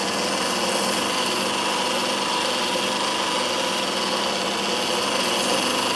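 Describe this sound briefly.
Countertop blender running at speed, puréeing hot mushroom sauce, with its lid held down.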